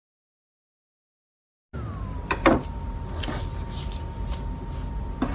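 Dead silence for about two seconds, then quiet room tone with a faint steady whine and a few light knocks and taps from paper cutouts and scissors being handled on a wooden table.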